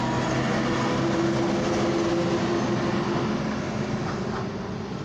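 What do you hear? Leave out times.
Background sound of a motor vehicle passing by.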